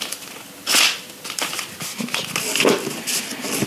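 A sheet of paper being handled and folded, rustling in short bursts, loudest about a second in and again near three seconds, as a crease is pressed down with the fingers.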